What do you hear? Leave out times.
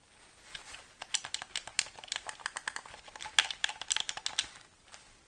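White Xbox wireless controller's buttons and thumbsticks being pressed by gloved hands: a few single clicks.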